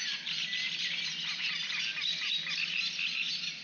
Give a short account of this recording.
Early morning on a cold May day, 5 a.m. Trojnka springs is a lovely, isolated place in the middle of Puszcza Zielonka (Zielonka Forest) Landscape Park. A place to sleep for many species of waterfowl and a popular waterhole for local animals. In this part of the year hundreds of frogs go through their annual mating rituals making extremely loud noises. The one who will do it the loudest will win the competition.